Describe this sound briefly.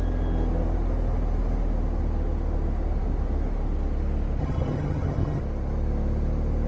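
Motorcycle riding in city traffic, its engine and the passing traffic making a steady low rumble on the onboard camera.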